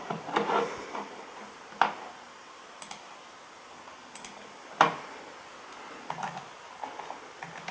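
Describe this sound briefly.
Typing on a computer keyboard: scattered single key clicks.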